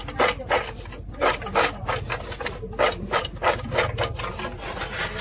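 Freshly fried french fries being shaken back and forth on a paper-lined stainless steel tray, a rasping, scraping rattle of about three strokes a second. Near the end they are tipped into a second steel tray.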